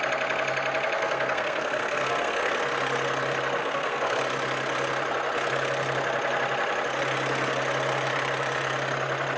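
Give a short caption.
Milling machine running, its cutter face-milling the edge of a sawn-off, weld-repaired machine-vise body, a steady loud machining sound with a constant low hum.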